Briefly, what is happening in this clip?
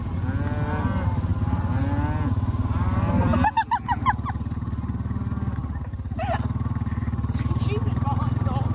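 A herd of beef cattle mooing and bawling over the steady hum of a small farm vehicle's engine.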